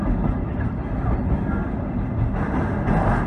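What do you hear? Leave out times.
Sagano Scenic Railway trolley train running, heard from inside a moving car.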